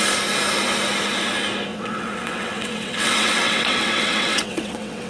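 Long draw on an e-cigarette: a breathy hiss of air pulled through the atomizer for about two seconds, then a shorter hissing breath of about a second and a half as the vapour is blown out, with a sharp click partway through it.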